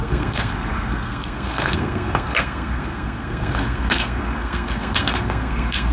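Sporadic light ticks and taps, about seven at irregular intervals, over a low steady hum.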